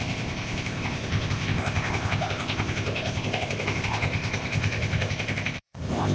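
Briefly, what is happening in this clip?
Street traffic, cars and motorcycles passing, mixed with the indistinct voices of a gathered crowd.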